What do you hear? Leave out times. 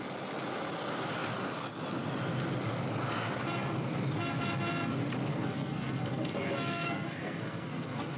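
The steady rush of a car driving in rain.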